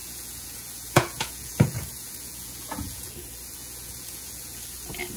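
Asparagus spears sizzling steadily in a hot skillet, with a few sharp knocks in the first half.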